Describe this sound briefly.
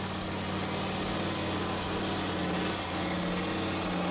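Diesel engine of a 6x6 Tatra trial truck working hard under load through mud.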